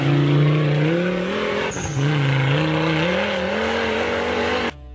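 Off-road buggy engine revving hard under load, its pitch climbing, dipping briefly about two seconds in, then climbing again, over the rush of spinning tyres throwing snow and leaves. It cuts off suddenly near the end.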